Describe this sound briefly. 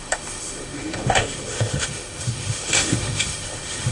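Hand screwdriver turning small screws into the oil pump mount of a chainsaw: a few faint, scattered metal clicks and scrapes.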